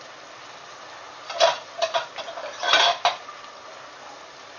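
A spoon clinking against metal cookware: a few quick ringing clinks about one and a half seconds in, then a longer cluster around three seconds in. Under them runs a steady faint sizzle of onion-tomato masala frying in a pot.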